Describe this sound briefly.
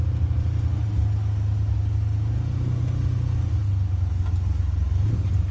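Engine of a Polaris General side-by-side running with a steady low drone while it drives along the trail at an even speed.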